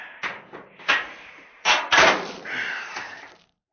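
Sheet-metal clunks and knocks from a White Westinghouse clothes dryer's cabinet and drum being handled: several sharp hits, the loudest about two seconds in.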